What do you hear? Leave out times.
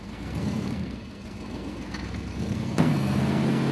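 Formula Offroad buggy's engine revving in short, uneven bursts as it climbs.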